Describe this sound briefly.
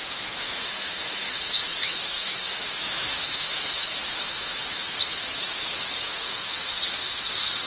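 Vacuum cleaner running steadily through a hose fitted to electric hair clippers, a rush of air with a thin high whistle as it sucks the hair up to be cut.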